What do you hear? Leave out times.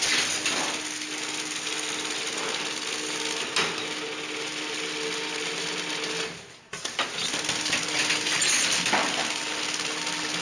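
Automatic packing machine for plastic coffee stirrer sticks running: a steady mechanical clatter over a steady hum, with a few sharp clicks.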